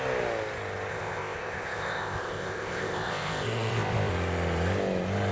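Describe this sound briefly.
Toyota off-road truck's engine revving as it ploughs through deep snow, its pitch rising and falling over and over.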